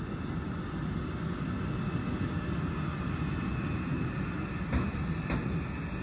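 VR Sr3 (Siemens Vectron) electric locomotive running slowly past as a light engine: a steady low rumble, with a couple of sharp clicks about four and a half seconds in.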